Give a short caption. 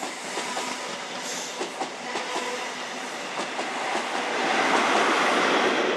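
A High Speed Train with Class 43 diesel power cars passing at speed.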